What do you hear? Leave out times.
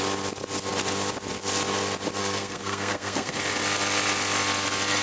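Outboard motor on a small aluminium boat running steadily at speed, its even engine note under the rush and splash of the wake close behind the stern.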